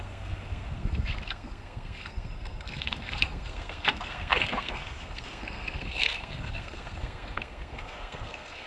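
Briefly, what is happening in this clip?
Water slapping and lapping against a kayak's hull, with wind on the microphone and scattered small splashes and knocks.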